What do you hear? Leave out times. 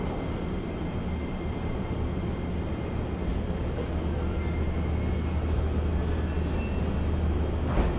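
Chichibu Railway 5000 series electric train, a former Toei 6000, pulling into the platform and braking to a stop, with a steady low hum. Brief high brake squeals come just before it halts.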